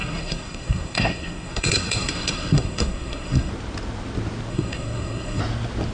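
Small metal clicks and clinks from the alligator clips and jointed arms of a helping-hands stand as a flight-control board is clipped and repositioned, in quick clusters near the start and around two seconds in, then a few scattered clicks.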